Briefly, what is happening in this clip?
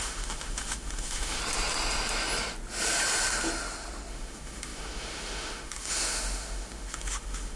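Hands unpacking a smoke alarm's packaging: scattered small clicks and taps of plastic and cardboard.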